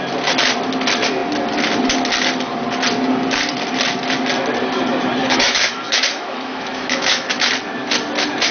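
4x4x4 Rubik's cube being turned fast by hand, its plastic layers clicking and clacking in quick irregular flurries, with a brief pause about five seconds in.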